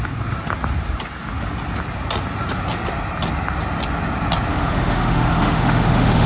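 A car approaches along the road; its tyre and engine noise swells over the last few seconds as it comes close. Light sharp clicks sound now and then throughout.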